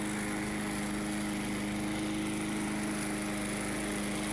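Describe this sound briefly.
Tecumseh engine of an MTD Lawn Chief 3.75 hp push mower running steadily at an even speed. It runs after dirt in the line to the carburetor was cleared.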